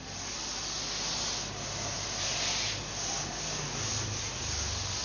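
Chalkboard being wiped with a handheld eraser: a continuous scratchy rubbing that swells and eases with each back-and-forth stroke.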